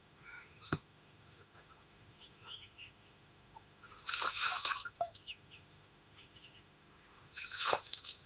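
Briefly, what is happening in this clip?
Lake water scooped and splashed by hand.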